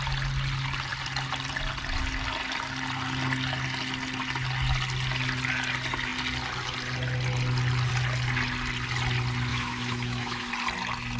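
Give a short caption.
Water from a garden hose spray wand running into a garden pond, topping up its low water level.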